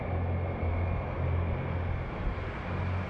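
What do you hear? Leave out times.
Boeing E-8C's four TF33 turbofan engines running as the jet taxis: a steady, loud jet noise with a high whine over a low rumble.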